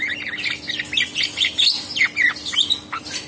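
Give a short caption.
Budgerigar chattering and warbling in quick runs of chirps and squeaky notes.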